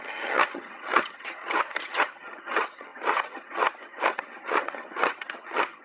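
Refrozen blended shaved ice being chewed: a steady run of crisp crunches, about two a second.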